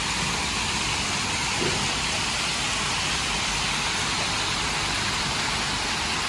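Water running down a stepped cascade fountain into a shallow pool: a steady splashing hiss.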